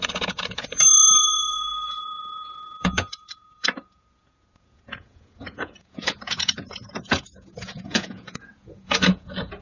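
Steel threaded rod turning in the tapped hole of a steel clamp jaw held in a bench vise: a scratchy threading rasp, then one sharp metallic ring that dies away over about two seconds. Scattered clicks and light taps of the steel parts follow as they are fitted together.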